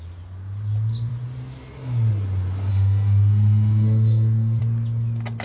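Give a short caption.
A vehicle engine runs with a low, steady hum.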